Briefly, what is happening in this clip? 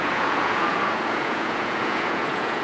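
New York City subway train running through the station: a steady rumble and rush of wheels and running gear.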